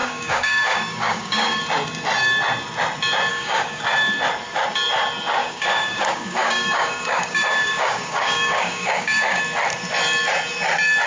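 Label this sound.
model steam locomotive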